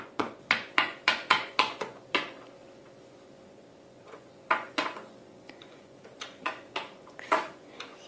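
Small hard plastic toy figures tapped and hopped along a floor by hand, a quick run of light clicks about three a second, then scattered taps in small groups. A louder burst of handling noise comes near the end.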